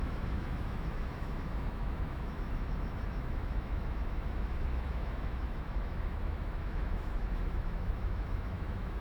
After the demolition of the idle community, Formerly from the Chinese army moved to Taiwans residence, The sound of the plane, Binaural recordings, Sony PCM D100+ Soundman OKM II
East District, Hsinchu City, Taiwan